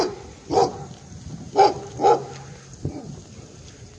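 A dog barking: four short barks in the first two and a half seconds, then a fainter fifth about three seconds in.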